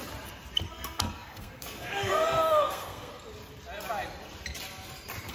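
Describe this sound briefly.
Badminton play on an indoor court: sharp racket strikes on the shuttlecock and sneakers squeaking on the court floor, with voices in the background.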